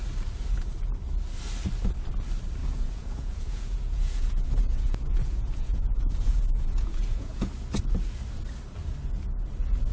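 Low, steady cabin rumble inside a 2011 Chevrolet Volt as it pulls away and drives slowly on battery power, with a couple of light clicks.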